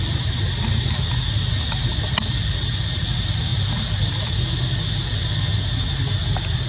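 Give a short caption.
Steady high-pitched drone of forest insects, over a low steady rumble.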